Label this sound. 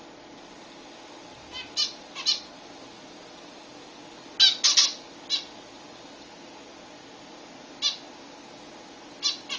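zebra finch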